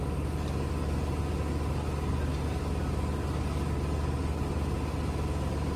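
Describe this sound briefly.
Motorboat engine running steadily at speed, a constant low drone under the rush of water from the wake.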